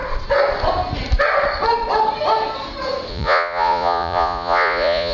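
A dog giving short, high-pitched whining yips over and over, about two a second, some sliding up or down in pitch.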